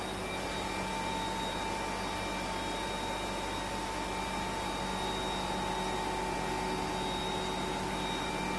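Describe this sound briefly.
Steady electric hum and hiss of the fish-room's aeration and water-pump equipment, with faint high tones that come and go.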